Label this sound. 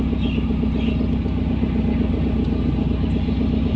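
combine harvester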